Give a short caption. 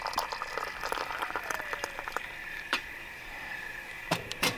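Hot coffee poured from a stainless camp coffee pot into an enamel mug.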